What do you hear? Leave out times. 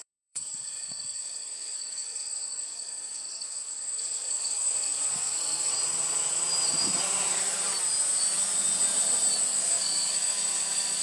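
Quadcopter's four brushless motors and propellers buzzing with a high whine as it hovers and manoeuvres low, the pitch rising and falling as the motor speeds change.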